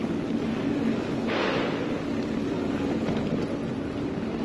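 Wind rumbling on the microphone of a camera on a moving e-bike, with a short hiss about one and a half seconds in.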